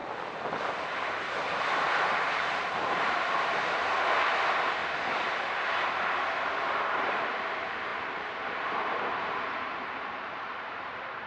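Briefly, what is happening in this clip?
Jet engines of a Boeing 787-8 on its landing roll-out.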